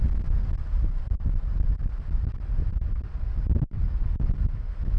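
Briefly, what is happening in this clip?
Wind buffeting a camera microphone on a moving vehicle, as a loud, gusting low rumble with the drone of the vehicle and its tyres on gravel underneath.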